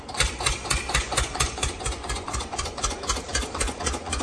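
Old diesel tractor engine idling, with a steady, rapid knocking beat of several strokes a second.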